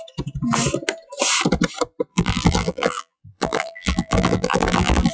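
Typing on a computer keyboard: irregular runs of quick key clicks, with a low voice sound mixed in.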